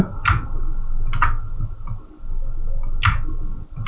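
Computer mouse clicking three times, irregularly spaced, as an object is rotated in 3D software.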